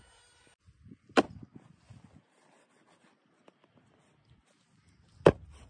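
Two sharp knocks about four seconds apart, with faint rustling between: hands handling and knocking a cardboard toy box lying on dry grass.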